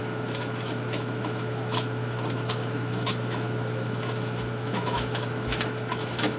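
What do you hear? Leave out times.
Hobby knife cutting paper-faced foamboard: scattered light clicks and scratches.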